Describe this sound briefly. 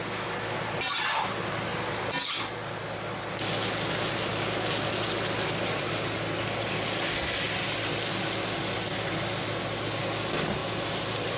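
Food sizzling in a hot wok while a metal spatula scrapes and clanks against the pan.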